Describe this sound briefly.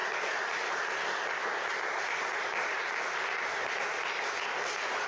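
Congregation applauding: steady, dense clapping with no break.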